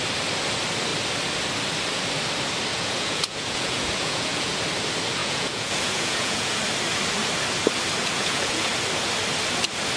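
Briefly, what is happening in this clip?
Steady rush of a waterfall.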